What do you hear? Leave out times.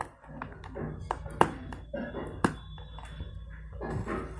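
Seal on a Cadbury Celebrations cardboard gift box being torn open by hand: scattered paper-and-card tearing and rustling, broken by sharp snaps and taps, over a steady low hum.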